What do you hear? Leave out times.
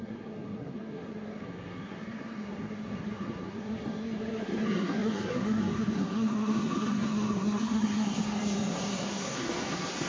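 Low-flying twin-engine turboprop airliner passing overhead.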